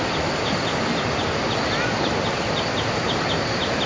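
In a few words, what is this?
insects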